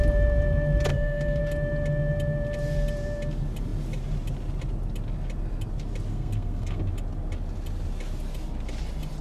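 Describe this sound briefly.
Car cabin noise while driving.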